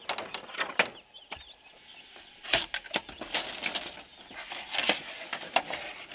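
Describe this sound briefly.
Chickens clucking, with many sharp, irregular knocks and clicks over a steady high hiss.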